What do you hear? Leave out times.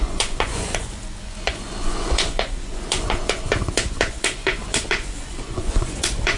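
Control buttons on a BOGASING M4 Bluetooth speaker pressed over and over: about thirty faint, sharp clicks at an uneven pace as the equalizer and other buttons are tried out.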